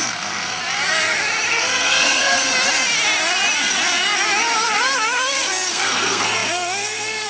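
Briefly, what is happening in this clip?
Small .21 nitro engine of a 1/8-scale Losi RC buggy revving up and down as the buggy is driven, its pitch rising and falling constantly.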